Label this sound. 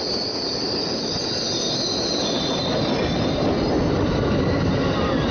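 passenger train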